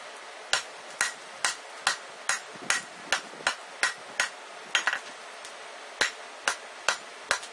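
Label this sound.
hammer on anvil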